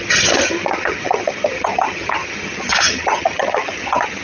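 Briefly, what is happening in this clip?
Yellow silicone pop-it fidget toy being pressed.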